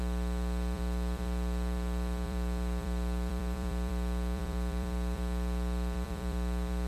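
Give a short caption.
Steady electrical mains hum with a buzzy stack of overtones, unchanging in pitch and level.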